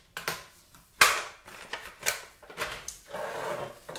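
Several sharp clacks and knocks of felt-tip pens and colouring pencils being handled in their tins on a table, the loudest about a second in, then paper rustling near the end.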